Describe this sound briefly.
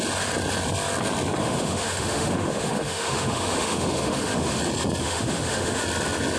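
Motorcycle engine running steadily while riding, under a loud, steady rushing noise.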